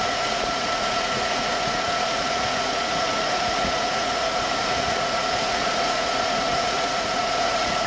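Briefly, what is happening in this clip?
Mercedes-Benz M104 2.8-litre straight-six idling steadily after a cold start.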